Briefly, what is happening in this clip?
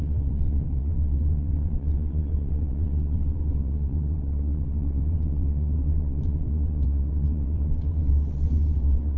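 Steady low rumble of a car driving along a city street, road and engine noise heard from inside the cabin.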